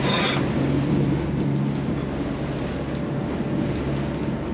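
Wind and sea noise aboard a Leopard 45 sailing catamaran underway in a rolling swell, with a steady low hum underneath and a brief rush of noise right at the start.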